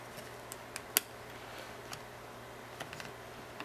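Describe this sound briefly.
Scattered light clicks and taps of a clear plastic packaging holder being flexed and handled as an iPod Touch is worked out of it.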